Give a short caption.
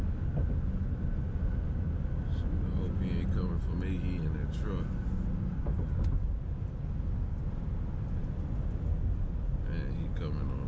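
Steady low road and engine rumble inside the cab of a pickup truck while it is being driven, with a faint voice coming and going over it.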